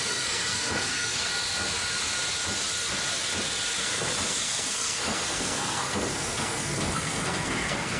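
C&O 1309, a Baldwin-built 2-6-6-2 Mallet steam locomotive, working slowly past with steam hissing loudly from around its cylinders, over the uneven chuff of its exhaust.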